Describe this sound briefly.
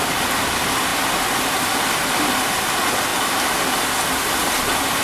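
Steady monsoon rain, an even hiss with no let-up.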